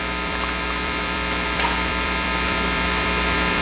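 Steady electrical mains hum: a low buzz with a tall stack of evenly spaced steady overtones.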